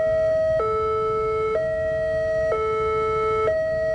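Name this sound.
level crossing alarm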